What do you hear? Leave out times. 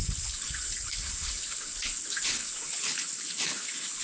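Water trickling steadily.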